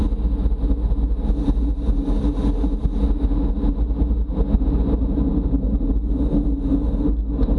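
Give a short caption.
Steady wind rush and road rumble on a camera carried on a racing bicycle at speed, with a heavy low rumble and a steady hum throughout.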